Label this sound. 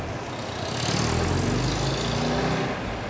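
car engine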